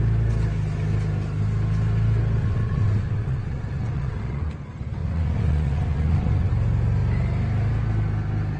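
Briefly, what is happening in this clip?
Engine of a side-by-side utility vehicle running steadily as it drives over a grass track, heard from the driver's seat.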